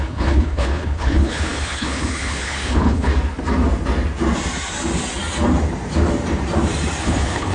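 Steam train running: a steady low rumble with bursts of hissing steam every couple of seconds.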